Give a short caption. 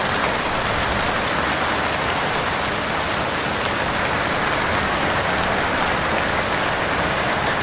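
Steady rain falling, an even hiss of many drops.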